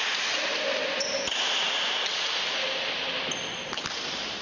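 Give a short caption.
Basque pelota rally: the ball cracks off wooden paletas and the walls again and again, each strike ringing out in a large hall.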